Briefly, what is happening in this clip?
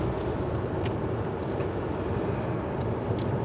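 Steady low road and engine noise heard inside the cabin of an Audi Q5 cruising along a road.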